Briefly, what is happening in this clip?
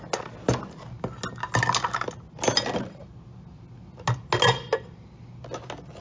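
Cookware and utensils handled on a tabletop: a saucepan, plastic measuring cups and a bowl lifted out of a plastic bin and set down. Irregular clinks and knocks come in small clusters.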